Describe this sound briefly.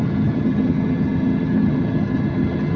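Boeing 767-400(ER) cabin noise during the climb after takeoff, heard beside the wing: the General Electric CF6-80C2 turbofans at climb power make a steady drone with a strong low hum and fainter high whining tones.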